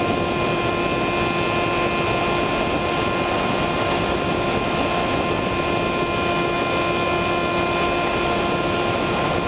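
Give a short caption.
Electric motor and propeller of an Easystar II foam model plane running at constant throttle, a steady whine with wind rushing past the onboard camera.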